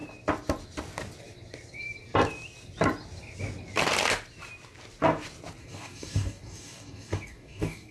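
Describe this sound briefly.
A deck of oracle cards being shuffled by hand: irregular riffles, clicks and slaps of the cards.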